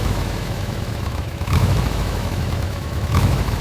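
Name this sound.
car engine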